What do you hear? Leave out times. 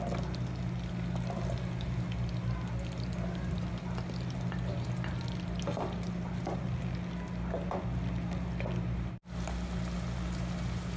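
Butter sizzling and frying in a pot, a steady hiss over a low hum.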